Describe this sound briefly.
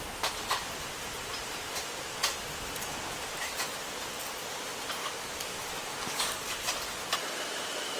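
Feather sticks and split kindling catching fire, crackling with sparse, irregular pops.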